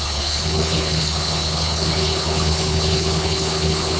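Rupes long-throw dual-action polisher with a yellow foam pad running steadily on car paint, its tone shifting slightly just under a second in. The pad keeps plenty of rotation, with no stalling.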